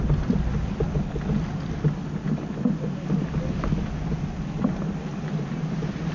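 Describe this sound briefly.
Wind on the microphone over a steady low hum.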